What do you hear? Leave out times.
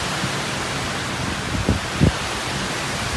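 Strong typhoon wind thrashing trees and palms: a steady loud hiss.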